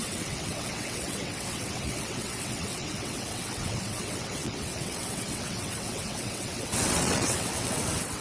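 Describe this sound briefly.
Waterfall plunging into a rock pool, a steady rushing roar of falling and churning water.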